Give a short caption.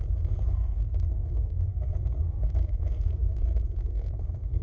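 Steady low rumble of wind buffeting and road vibration picked up by a camera mounted on a road bike's handlebars as it rolls along a rough lane, with faint scattered rattles.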